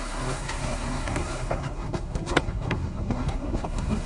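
A steady low hum with a run of irregular knocks and clicks, the sharpest about two and a half seconds in.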